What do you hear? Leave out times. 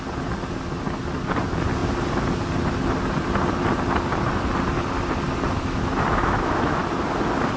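Speedboat engine running steadily under way, with wind buffeting the microphone.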